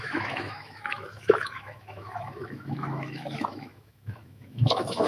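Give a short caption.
Wet laundry being lifted, wrung and sloshed in the water of a twin-tub washing machine's wash tub: irregular splashes and drips.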